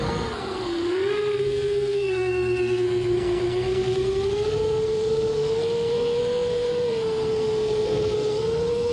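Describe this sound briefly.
Electric motors and propellers of a drone whining in flight, recorded by the onboard camera.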